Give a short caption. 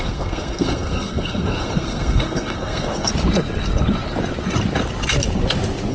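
Wind rumbling on the microphone on an open boat, with scattered clicks and knocks from gear being handled on the deck.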